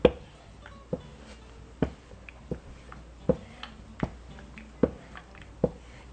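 Cloth-covered lefse rolling pin worked back and forth over soft potato dough on a floured pastry board, with a short knock at each stroke, about eight in all, a little under a second apart.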